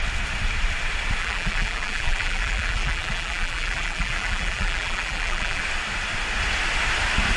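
Heavy rain pouring down on a flooded street, a dense, steady hiss.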